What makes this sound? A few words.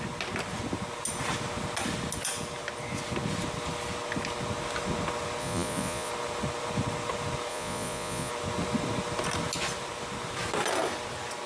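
hand tools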